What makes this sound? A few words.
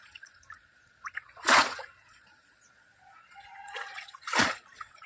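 water splashing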